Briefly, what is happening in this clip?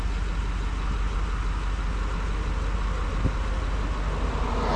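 Pickup truck's engine idling while stopped, a steady low rumble heard from inside the cab.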